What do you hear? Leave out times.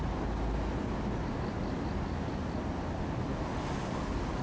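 Heavy demolition excavator's diesel engine running steadily as it works on a scrapped railcar: a low rumble under a continuous wash of noise that swells a few times.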